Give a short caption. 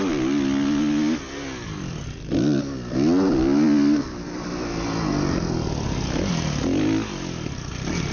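Motocross dirt bike engine being ridden hard on a track, its pitch climbing and dropping again and again as the throttle is opened and chopped through turns and straights.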